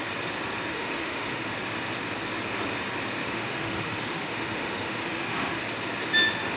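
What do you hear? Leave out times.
Mosaic-tile assembly robot running, its motors making a steady mechanical hum with a hiss.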